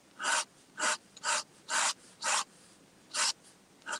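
Pen nib scratching across paper in six quick hatching strokes, about two a second, with a short pause before the last stroke.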